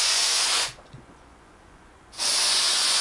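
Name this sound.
aerosol spray can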